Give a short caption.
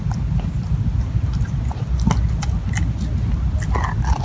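Siberian husky chewing and biting at a raw steak bone: faint, irregular clicks and crunches.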